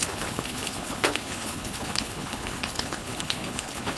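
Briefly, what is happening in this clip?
Wood campfire crackling.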